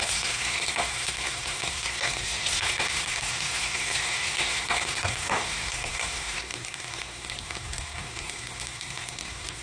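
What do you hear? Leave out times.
Fried rice sizzling in a wok, with a wooden spatula clicking and scraping against the pan as the rice and egg are stirred.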